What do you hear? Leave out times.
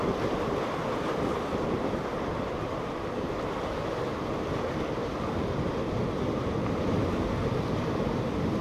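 Waves washing against jetty rocks and wind buffeting the microphone in a steady rush, with a motorboat running by at planing speed underneath.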